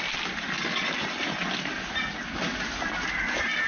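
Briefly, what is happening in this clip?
Short rustles and knocks of a pop-up tent's nylon fabric and frame being handled, with footsteps on wet grass.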